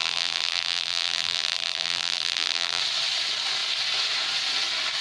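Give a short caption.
Diced potatoes, green peas and white radish hitting hot oil and cumin seeds in a wok.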